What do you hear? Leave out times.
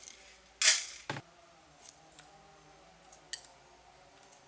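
Roasted split gram (pottukadala) poured into a stainless steel mixer-grinder jar.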